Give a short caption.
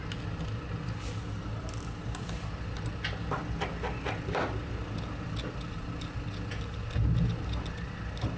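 Small metal clicks and ticks of a precision screwdriver working the tiny screws and metal plate of a Samsung Galaxy S7 Edge, coming in scattered clusters.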